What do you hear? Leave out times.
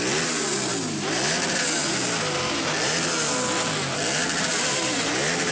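Several motorcycle engines revving together, their pitches rising and falling again and again in overlapping sweeps.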